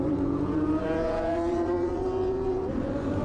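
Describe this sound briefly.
Hero Xtreme 125R's single-cylinder engine pulling under acceleration, its pitch rising steadily.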